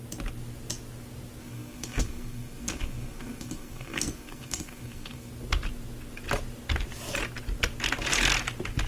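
Irregular clicks of a computer keyboard and mouse at a desk, over a low steady hum, with a short louder rush of noise about nine seconds in.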